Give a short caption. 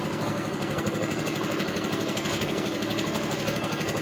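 Small wooden fishing boat's engine running steadily, with an even, fast chugging pulse.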